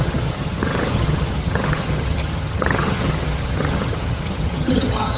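Domestic cat purring steadily, close up, a continuous low rumble that swells about once a second.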